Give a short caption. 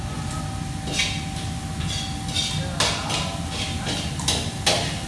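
Kitchen clatter.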